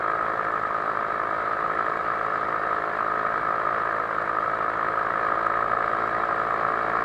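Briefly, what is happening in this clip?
Powered paraglider's paramotor engine and propeller running steadily in flight. The pitch dips slightly a few times as the throttle eases and comes back.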